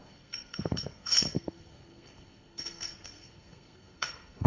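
Steel sleeve parts of a self-locking coupler clinking and knocking against each other and the tile floor as they are handled: a string of light metallic clicks, several with a brief high ring, the loudest about one and a half seconds in, and a duller knock near the end.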